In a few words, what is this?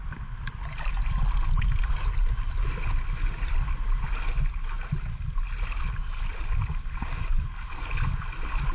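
water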